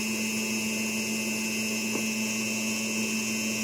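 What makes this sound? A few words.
juicer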